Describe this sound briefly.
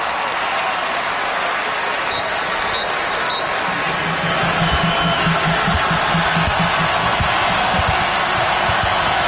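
Basketball being dribbled on a hardwood court under a steady din of arena crowd noise.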